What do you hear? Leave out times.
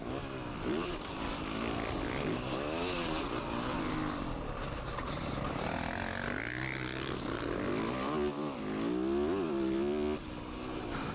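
Motocross bike engine heard from on board, revving up and dropping back again and again as the rider accelerates, shifts and slows around the dirt track.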